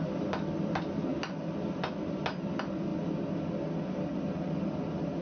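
Homemade wooden mallet striking a red-hot cube-twisted square bar on the anvil to straighten it: seven short knocks at about two a second, then a pause for the last few seconds. The wooden mallet is used so the blows don't mark the twist.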